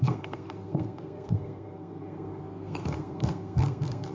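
Serrated knife sawing through the tough rind and flesh of a large squash, making irregular scraping strokes and sharp knocks, about seven of them unevenly spaced. The rind is hard to cut.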